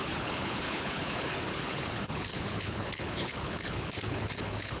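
A handheld spice mill being twisted: about nine short grinding clicks, roughly three a second, starting about halfway through, over steady outdoor wind noise.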